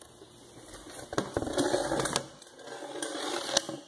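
Rough plastic scraping in two stretches of about a second each, with a few sharp clicks: a large PVC pipe with its fitted coupler being handled and stood upright.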